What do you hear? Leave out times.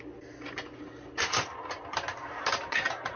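Steel balls on a KiwiCo Eureka tabletop pinball game.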